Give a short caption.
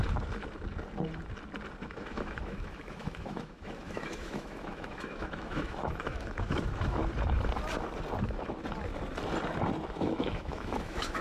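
Mountain bike descending a rocky, loose-stone dirt trail: tyres crunching over stones, with the bike and chain rattling and knocking over the bumps.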